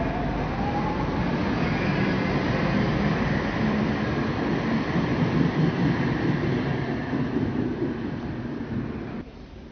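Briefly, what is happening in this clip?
Underground light-rail (Stadtbahn) train moving through the station: a loud rumble of wheels on rails.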